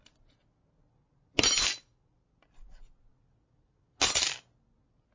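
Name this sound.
knife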